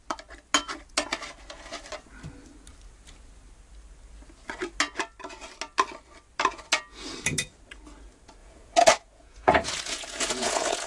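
Metal kitchenware clinking and clicking as a tin can of chicken and a pot are handled, with one sharp louder knock near the end. In the last two seconds a dense crinkling of packaging sets in.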